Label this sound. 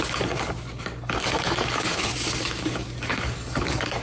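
plastic bag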